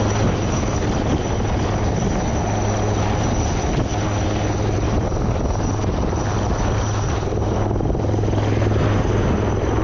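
HAL Dhruv helicopter running close by: a steady, loud low rotor drone over wide rushing noise, with a thin high turbine whine held throughout.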